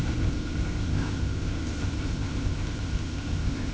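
Jet airliner's turbofan engines and airflow heard inside the cabin on approach: a steady, loud rumble with a steady hum tone running through it.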